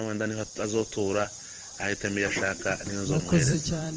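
A person speaking in short phrases with brief pauses, over a steady high-pitched background hiss.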